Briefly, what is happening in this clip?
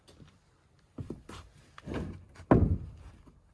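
Scattered sharp wooden knocks and a few dull thuds.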